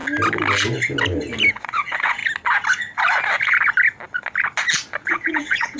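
Male budgerigar chattering and warbling close up, a fast run of chirps, clicks and scratchy notes, with one louder sharp click about five seconds in.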